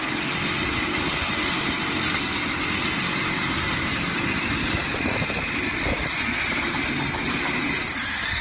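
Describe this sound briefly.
The Whitelock Tinker Toy's 4200 cc 48-cylinder two-stroke engine, built from sixteen Kawasaki KH250 triples, running loud and steady as the bike moves off.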